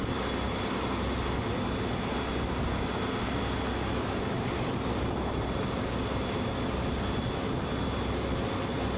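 Boat engine running steadily: a loud, continuous drone with a thin, steady high whine on top.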